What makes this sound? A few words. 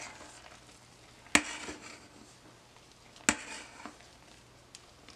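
spatula and bowl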